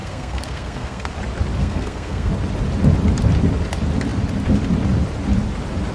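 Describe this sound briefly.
Rain falling steadily with scattered drop ticks, as a thunderstorm ambience.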